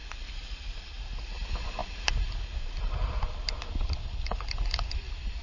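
Wind rumbling on the microphone over small waves lapping on a pebble shore. From about halfway, scattered clicks and crunches of stones, as of footsteps on shingle.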